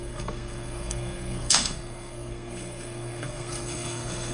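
Steady background hum, with one sharp click a little under two seconds in and a few faint small clicks.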